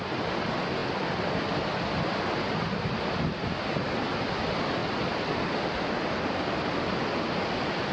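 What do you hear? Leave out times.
Fast glacier-fed creek rushing over rocks as loud, steady whitewater.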